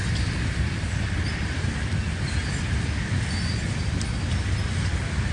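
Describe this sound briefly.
Freight train of loaded centerbeam lumber cars rolling past, a steady low rumble of wheels on rail.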